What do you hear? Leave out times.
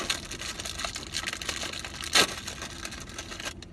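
Crinkling and tearing of a saltine-cracker box and its wrapped sleeve being opened and rummaged for crackers, a run of sharp crackles with a few louder snaps.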